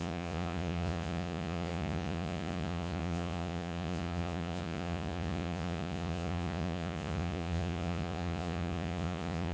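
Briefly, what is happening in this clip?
A steady, unchanging low mechanical hum over a constant background noise.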